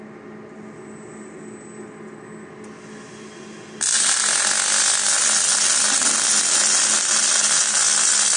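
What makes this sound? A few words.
arc welder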